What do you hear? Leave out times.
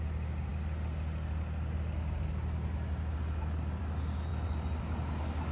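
Street traffic at a town intersection: a steady low rumble of idling and passing vehicles.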